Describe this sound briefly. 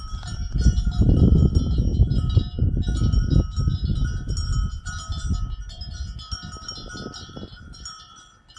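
Several cowbells on grazing cattle clanking irregularly, each bell ringing at its own pitch.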